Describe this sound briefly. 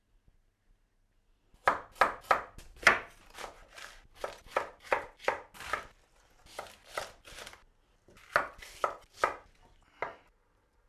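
Kitchen knife chopping vegetables on a wooden cutting board.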